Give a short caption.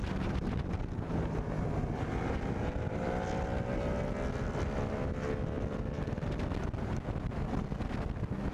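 Yamaha motorcycle engine running at road speed, its pitch rising and falling with the throttle, under heavy wind noise on the microphone.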